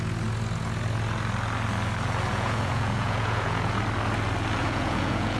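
Small single-engine propeller plane flying low overhead, its engine and propeller drone growing louder as it approaches.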